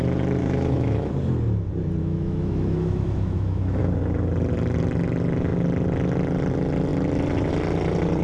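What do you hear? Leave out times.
Ducati Monster 620's air-cooled L-twin engine running under way at road speed, heard from the rider's seat over wind and road noise.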